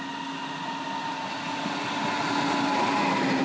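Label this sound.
train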